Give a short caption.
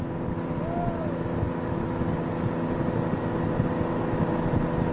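Tow boat's engine running steadily at speed, heard from on board, with wind buffeting the microphone and water rushing past.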